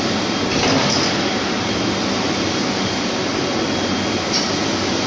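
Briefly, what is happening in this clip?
Steady mechanical hum and hiss of an automated robot-arm production cell running.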